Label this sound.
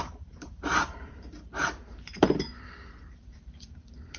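file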